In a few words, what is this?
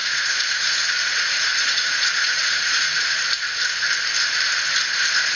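rain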